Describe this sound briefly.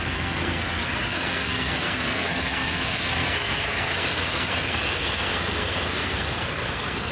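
A motor vehicle passing in street traffic.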